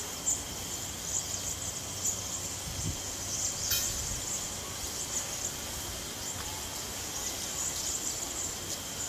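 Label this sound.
insects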